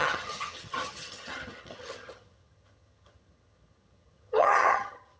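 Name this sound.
dog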